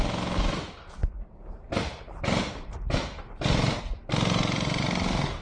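Paintball markers firing in rapid bursts of shots, about five bursts with short gaps between them. The longest bursts come at the start and about two-thirds of the way through.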